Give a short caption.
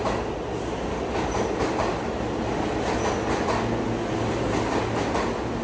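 New York City subway F train running along the platform and away into the tunnel.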